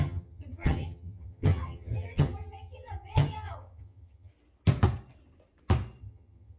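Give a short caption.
A basketball bouncing on concrete, about eight separate sharp bounces spread through, with voices calling out in between.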